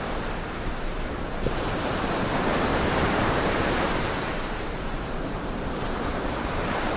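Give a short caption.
Ocean surf.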